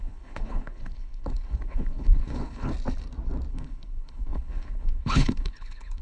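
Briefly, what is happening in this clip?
Footsteps and the rustle of dry grass and gear as a person moves through tall brush.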